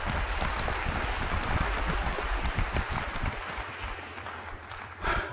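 Audience applauding, a dense patter of many hands clapping that thins out and stops shortly before the end.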